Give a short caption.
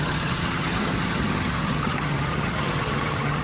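A tractor engine running steadily, a low, even hum.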